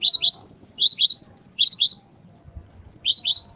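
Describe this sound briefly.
Cinereous tit (gelatik batu, the Asian form of the great tit) singing.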